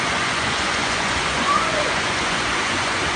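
Heavy rain falling steadily, a continuous even hiss of rain on the ground and the wet road.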